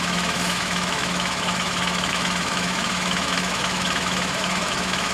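Off-road 4x4's engine running steadily with a constant low hum while the vehicle stands on a steep slope.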